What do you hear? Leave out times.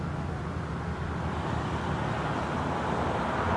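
Steady road-traffic noise with a low engine hum.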